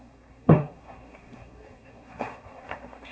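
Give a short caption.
A mailed package being handled and opened by hand.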